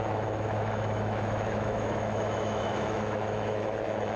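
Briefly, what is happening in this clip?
Military helicopter hovering.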